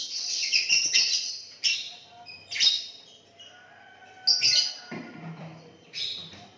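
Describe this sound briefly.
Caged lovebirds chirping.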